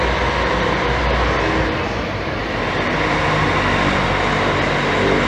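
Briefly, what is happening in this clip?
Diesel engine of an intercity coach running as the coach drives slowly across the terminal yard and pulls up close.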